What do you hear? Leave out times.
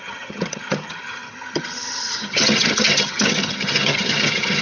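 Toy washing machine running with three plastic toy dump trucks in its drum: the trucks clatter and rattle against the drum over the whir of the small motor.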